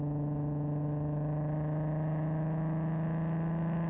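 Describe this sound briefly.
Nissan 370Z's 3.7-litre V6 through a titanium Tomei cat-back exhaust with test pipes, pulling under load with its note slowly rising.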